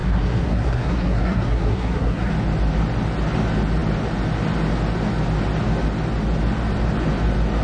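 Carrier rooftop air-conditioning unit running steadily: an even low hum and whoosh from the condenser fan and compressor, with a faint steady high tone above it.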